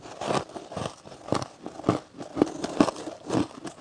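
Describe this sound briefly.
Freezer frost being bitten and chewed close to a clip-on microphone: a steady run of squeaky, crunchy crackling with a few louder, sharper bites.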